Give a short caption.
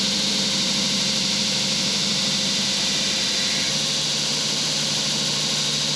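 Belt grinder running and sanding down a wooden axe handle.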